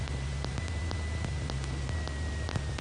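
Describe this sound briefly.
Crackling static from an old recording setup.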